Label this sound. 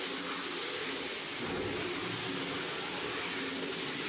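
machine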